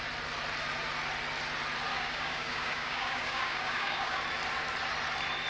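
Large audience applauding steadily, an even wash of many hands clapping, with a faint low hum underneath.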